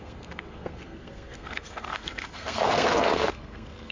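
Objects being crushed under a car tyre on asphalt, played backwards: scattered crackles for under a second, then a dense crunch of about half a second that cuts off suddenly about three seconds in.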